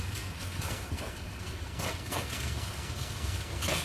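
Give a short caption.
Passenger train coaches running along the track.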